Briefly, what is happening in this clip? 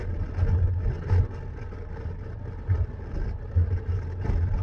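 Motorcycle engine running at road speed under a steady rush of noise, with gusty low rumble from wind buffeting a helmet-mounted microphone.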